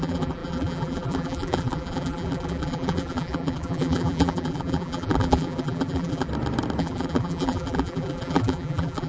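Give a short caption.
Detroit Diesel Series 60 inline-six diesel engine of a 2002 MCI D4000 coach, heard from the rear seats, running steadily under way.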